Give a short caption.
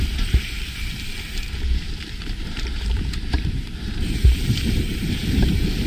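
Mountain bike descending dirt singletrack at speed: wind buffeting the microphone over the rolling tyres, with scattered light clicks and rattles from the bike.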